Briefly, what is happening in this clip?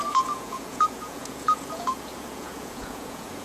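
Mobile phone keypad tones as a text message is tapped out on its touchscreen.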